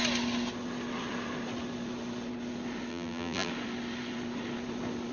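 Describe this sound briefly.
A steady electric hum, with two louder bursts of power-tool noise.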